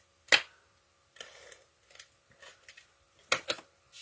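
Stampin' Seal tape runner and card stock being handled on a craft desk: one sharp click about half a second in, soft paper rustling, then two quick clicks near the end.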